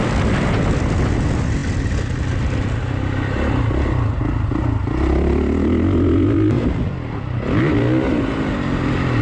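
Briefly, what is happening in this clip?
Motocross dirt bike engine heard on board, revving up and dropping off again and again as the rider works the throttle and gears around the track.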